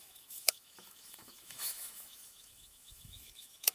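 Insects chirping steadily in a high, pulsing buzz, with two sharp clicks about three seconds apart from handling of the rod and baitcasting reel.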